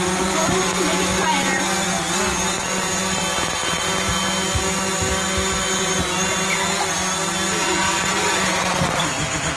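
DJI Mavic Pro quadcopter hovering close by, its propellers giving a steady buzzing whine whose pitch wavers slightly as the motors hold it in place. It winds down at the very end as the drone lands and the motors stop.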